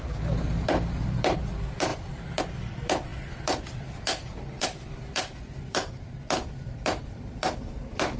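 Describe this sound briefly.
Hand hammer striking red-hot steel from a broken chainsaw blade on a small post anvil, hot forging it into a cane knife.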